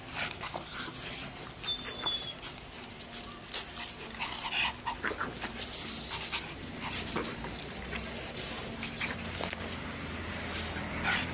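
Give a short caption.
Two small dogs, a black pug and a tan-and-white dog, play-fighting.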